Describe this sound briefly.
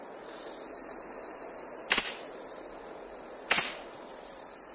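Pneumatic upholstery stapler firing staples through foam into a plywood seat board.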